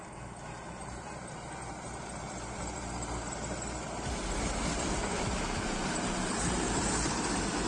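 Tractor diesel engine running steadily and growing louder, with a broader rushing noise joining it about four seconds in.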